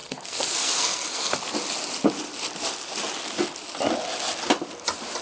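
Packaging being handled and pulled open during unpacking, rustling, with several light knocks.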